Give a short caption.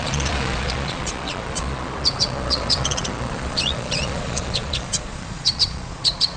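Long-tailed shrike (cendet) calling over and over.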